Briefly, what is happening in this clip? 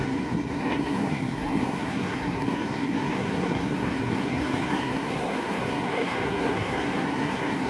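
Volvo EC210D crawler excavator at work, its diesel engine running steadily under load as the boom and bucket dig and scoop loose soil.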